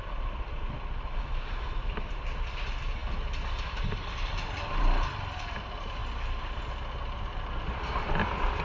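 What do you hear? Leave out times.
Motorcycle running on the road, with a heavy low rumble and a wandering engine note.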